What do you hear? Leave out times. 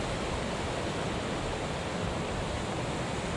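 Steady rush of wind and rough sea with whitecaps, with light wind buffeting on the microphone.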